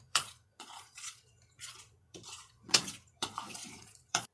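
A metal spoon stirring wet, marinated chicken pieces and cornflour in a plastic bowl: irregular clinks and scrapes against the bowl. It cuts off suddenly near the end.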